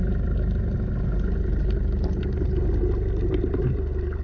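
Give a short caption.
A boat engine's steady hum heard underwater through the camera, with scattered faint clicks.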